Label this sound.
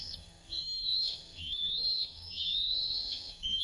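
bald eaglet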